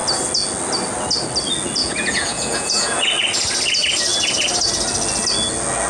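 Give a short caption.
A mix of night-animal field recordings, birds, frogs and insects.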